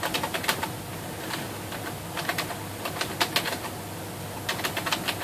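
Typing on a computer keyboard: faint key clicks in about four quick runs, with short pauses between.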